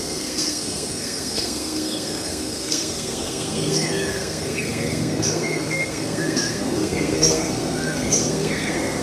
Vila Santos, São Paulo - State of São Paulo, Brazil - Trilha das Figueiras - i
In the initial hiking path one can hear the antrophony felt at the place as well the variety of birds inhabiting the place.
São Paulo - SP, Brazil